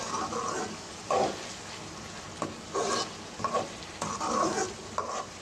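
Onions browning in hot oil in a pan, sizzling steadily, while a spoon stirs them with repeated scraping strokes about once a second and a few sharp knocks against the pan.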